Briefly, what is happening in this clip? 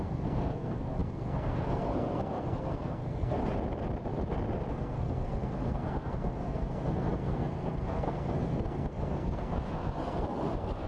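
Heavy wind noise on a GoPro in an open-sided skeleton housing, over the steady hum of a 2005 Suzuki Boulevard C50's 805 cc V-twin cruising at a constant speed.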